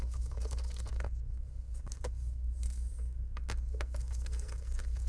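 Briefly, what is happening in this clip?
Small Phillips screwdriver backing the screws out of a laptop's plastic bottom cover: scattered light clicks and scrapes of metal on plastic and small screws. A steady low hum runs under it throughout.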